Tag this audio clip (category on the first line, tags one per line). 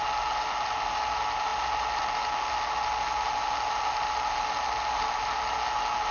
Sound effects > Other mechanisms, engines, machines
rc
motor
Blue-brand
Blue-Snowball
car